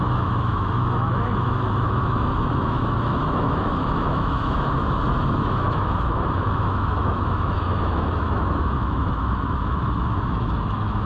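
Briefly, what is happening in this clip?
Motorcycle engine running steadily at cruising speed, with heavy wind and road noise from riding.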